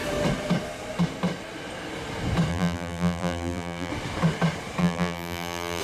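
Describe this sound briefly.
Hankyu 8300 series electric train's GTO-VVVF inverter accelerating away.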